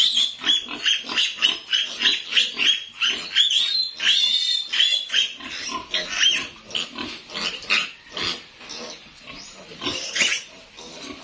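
Piglet squealing in distress while being castrated: a long run of short, shrill squeals several a second, easing briefly past the middle and picking up again near the end.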